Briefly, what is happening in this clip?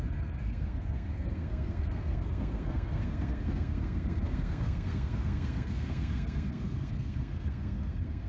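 Freight train of tank cars and container cars rolling past.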